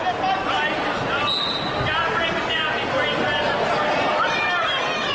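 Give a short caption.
Spectators and coaches in a gymnasium shouting over one another, many voices at once.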